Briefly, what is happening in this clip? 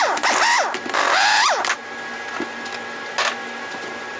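Pneumatic impact wrench run in short bursts to back bolts out of an outboard powerhead.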